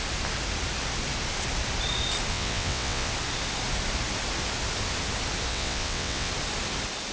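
Steady rushing of wind through the forest trees, with one brief high note about two seconds in. The deep part of the rush falls away about seven seconds in.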